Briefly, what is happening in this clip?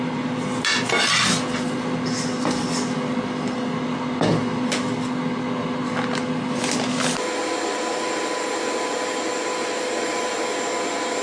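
A spatula knocking and scraping against a stainless steel mixing bowl while macaron batter is folded.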